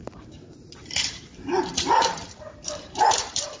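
Belgian Malinois barking a few times in short, sharp bursts while straining on its leash, the barks starting about a second in.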